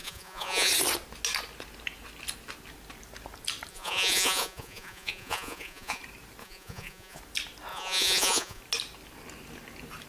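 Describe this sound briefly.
Slurping spoonfuls of beef seaweed soup with rice from a wooden spoon.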